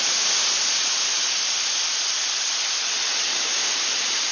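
Paint spray gun with no cup fitted, blowing compressed air with the trigger held: a loud, steady hiss that starts just after the beginning. The air regulator is turned down, so it runs at low pressure and reduced airflow.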